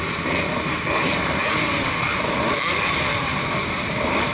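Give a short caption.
Several motocross bikes idling together, with riders blipping their throttles now and then in short sharp revs; the nearest engine is a Kawasaki KX125 two-stroke.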